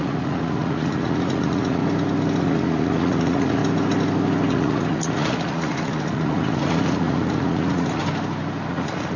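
Chevrolet Silverado's 4.8-litre V8 droning steadily at highway cruise, heard from inside the cab with tyre and road noise.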